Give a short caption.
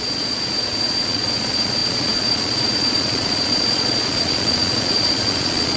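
Police helicopter cabin noise heard through the crew intercom: a steady low engine and rotor hum with a thin, high, steady turbine whine, slowly growing a little louder.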